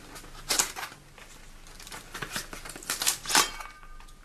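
Small Swiss Army knife slitting open a cardboard box: the cardboard scrapes and tears in several short bursts, loudest about three and a half seconds in.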